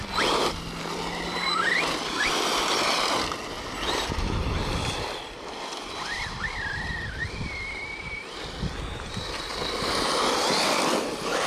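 Brushless motor of an Arrma Mojave 4S 1/8-scale RC monster truck running on a 5S battery, whining up and down in pitch as the throttle is worked. Several loud bursts of tyre noise come as the truck spins and slides on a gritty surface.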